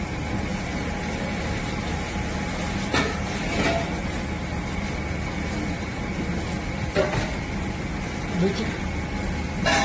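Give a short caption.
A metal spoon stirring thick chili seasoning paste in a stainless steel bowl, with scattered clinks against the bowl and a few louder scraping bursts, over a steady background hum.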